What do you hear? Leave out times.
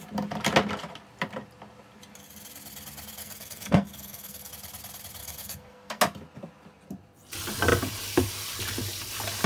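A stiff brush scrubbing the plastic housing shells of a Makita 6222D 9.6 V drill in a basin of soapy water, in long bouts of rapid strokes with a few short pauses.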